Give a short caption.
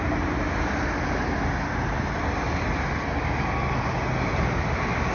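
Steady highway traffic noise: a continuous low hum of passing cars and trucks.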